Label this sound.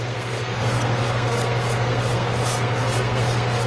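paint sponge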